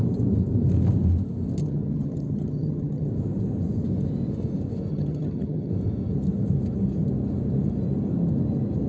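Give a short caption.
Steady low rumble of a moving vehicle, with road and wind noise on the microphone.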